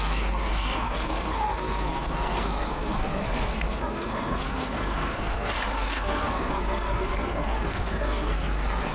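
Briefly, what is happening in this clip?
Steady, high-pitched chirring of insects at dusk, with a low rumble underneath.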